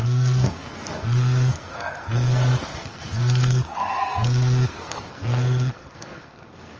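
Mobile phone on vibrate, buzzing in short, even pulses about once a second for an incoming call; the buzzing stops about five and a half seconds in.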